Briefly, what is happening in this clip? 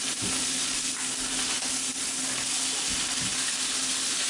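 Whole yellow croakers sizzling as they fry in hot oil in a nonstick frying pan.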